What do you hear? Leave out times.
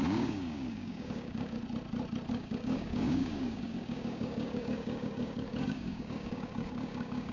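Saito FG-33R3 three-cylinder radial engine of a large RC model biplane running steadily in flight with a regular pulsing beat.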